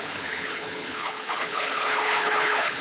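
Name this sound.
vacuum cleaner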